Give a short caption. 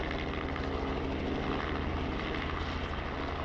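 Robinson R44 helicopter hovering close to the ground and setting down on its skids: the steady beat of the two-blade main rotor over the hum of its six-cylinder Lycoming piston engine.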